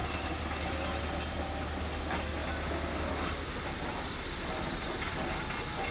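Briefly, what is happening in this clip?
Small diesel switcher locomotive running as it moves slowly along the track.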